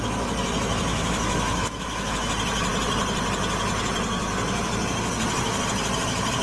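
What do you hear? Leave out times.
Case IH 7140 Magnum tractor's six-cylinder diesel engine running steadily as the tractor is driven.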